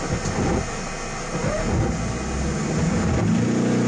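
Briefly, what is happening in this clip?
A vehicle's engine running.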